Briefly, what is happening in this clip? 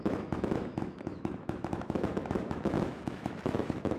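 Firecrackers and fireworks going off without a break: a dense run of bangs and crackling.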